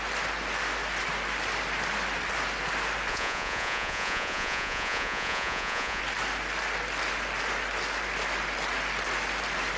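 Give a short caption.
Concert audience applauding.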